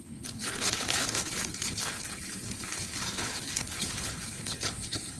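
Plastic bag crinkling and rustling as it is handled, in irregular crackles from about half a second in until near the end.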